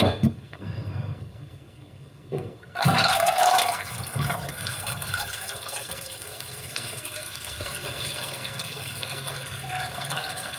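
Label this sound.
running water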